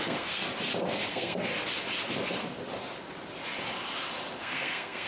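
Whiteboard eraser rubbing across the board's surface in quiet, repeated wiping strokes.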